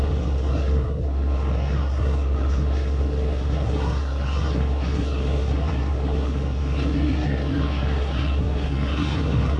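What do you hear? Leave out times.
A ferry's engine running steadily: a deep, unchanging drone with a constant low hum, over the rush of the churning wake.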